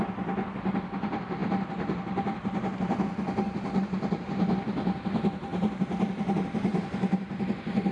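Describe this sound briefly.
Narrow-gauge steam locomotive 609.76 running close by with its train, a steady running noise.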